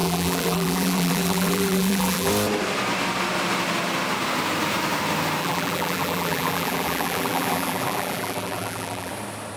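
Turbocharged four-cylinder engine of a Mitsubishi Lancer Evolution VI running on a chassis dyno, its note rising steadily as it revs under load. About three seconds in the note breaks off into a rushing noise with a faint falling whine, fading slowly as the run winds down.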